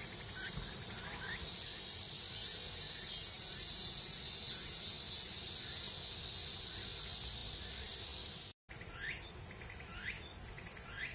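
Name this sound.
insects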